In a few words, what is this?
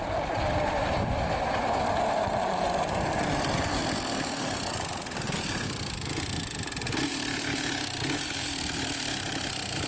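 ATV engine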